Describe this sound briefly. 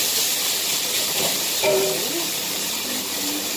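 Beef sizzling in hot oil and garlic in a wok, a steady hiss, with a couple of knocks of the spatula against the pan.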